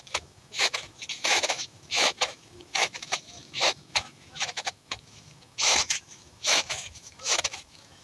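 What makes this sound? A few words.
footsteps in snow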